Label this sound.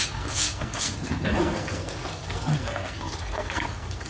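piglet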